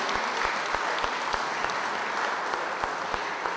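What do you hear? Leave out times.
Audience applauding.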